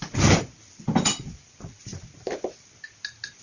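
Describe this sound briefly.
Gloved hands working a silicone rubber hose on an engine's pipework: scattered light knocks and rubbing.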